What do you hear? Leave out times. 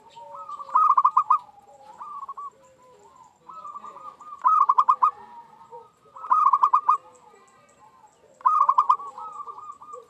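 Zebra dove (perkutut) cooing.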